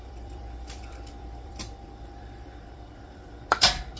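Steady low hum with a few faint clicks, then a short clatter near the end as a small glass canning jar held in a jar lifter knocks against the rack of a water-bath canner.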